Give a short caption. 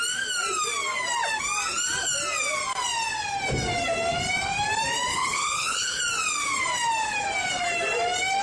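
Emergency-vehicle siren wailing.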